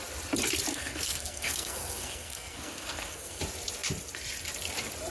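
Water spraying from a plastic watering can's rose onto potted desert rose seedlings, their leaves and soil: a steady shower with a few sharp knocks.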